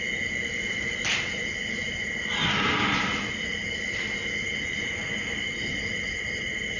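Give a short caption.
Night insects trilling steadily on several high pitches, fairly faint.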